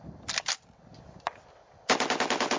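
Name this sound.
rifle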